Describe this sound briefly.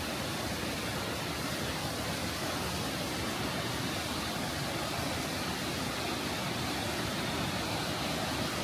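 Kegon Falls and the cascading rapids below it: a steady rushing of falling and tumbling water that does not change.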